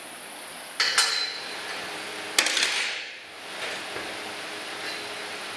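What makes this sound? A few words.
meat hooks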